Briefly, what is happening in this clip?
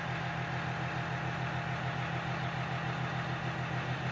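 Goldhofer towbarless aircraft tug's engine running steadily, with a few brief higher tones coming and going over it.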